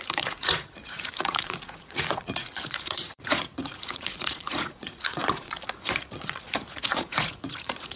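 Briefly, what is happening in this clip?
Hands working slime.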